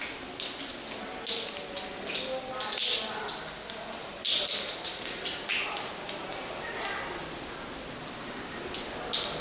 Recording down in the Roman caves of Hercules.
(Soundman OKM I Solo, Zoom H5)
Tanger-Tétouan-Al Hoceima ⵟⴰⵏⵊ-ⵟⵉⵜⴰⵡⵉⵏ-ⵍⵃⵓⵙⵉⵎⴰ طنجة-تطوان-الحسيمة, Maro, 1 February, 12:30